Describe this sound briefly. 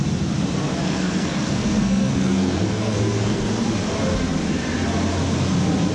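A loud, steady, train-like mechanical rumble with rattling.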